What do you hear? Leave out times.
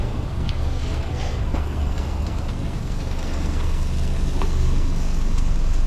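Wind rumbling on the microphone over a steady hiss of rain on wet pavement, with a couple of faint knocks.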